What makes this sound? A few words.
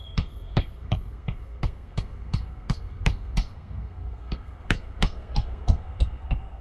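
chalk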